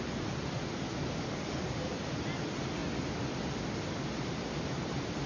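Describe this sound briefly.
Steady rush of a small waterfall and mountain stream pouring into a deep plunge pool: an even, unbroken noise.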